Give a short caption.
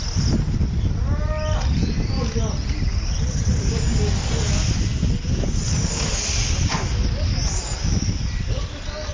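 1/8-scale nitro on-road RC cars racing, their small glow engines whining high and rising and falling in pitch as they accelerate and brake around the track, over a steady low rumble.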